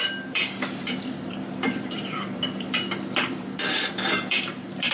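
Metal forks and spoons clinking and scraping against ceramic bowls and plates while eating. A few sharp clinks come just after the start and a busier spell of scraping about four seconds in, over a faint steady low hum.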